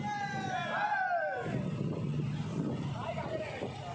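Engines of a group of motorcycles running at low speed in procession, with a voice calling out in long, drawn-out tones over them for the first second and a half.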